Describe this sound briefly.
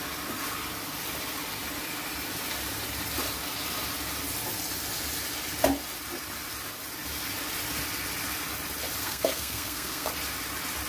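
Raw chicken pieces sizzling in hot oil with fried onions and spice paste in a kadai, stirred with a wooden spatula: a steady frying hiss with scattered sharp clicks and knocks.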